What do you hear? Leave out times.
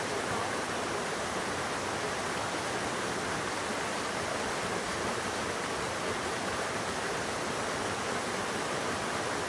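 Small waterfall spilling over boulders into a rocky pool of a mountain stream: a steady, even rush of falling water.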